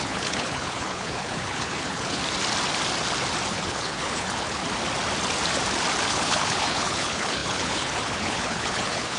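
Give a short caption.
A small stream rushing steadily.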